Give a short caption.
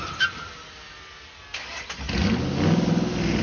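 Car engine revving up and down hard in two runs.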